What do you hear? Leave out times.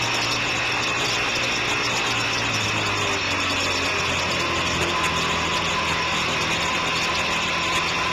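Twin-cylinder sport motorcycle engine running hard at track speed, heard onboard over heavy wind noise.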